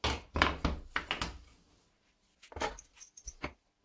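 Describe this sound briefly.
Small workshop pieces being handled.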